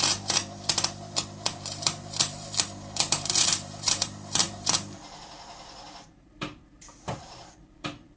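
Cebora Snap-MIG welder's arc crackling and popping irregularly on angle iron over the machine's steady hum, cutting out about five seconds in; the owner says the wire stopped feeding because the small reel ran out. Three sharp knocks follow near the end.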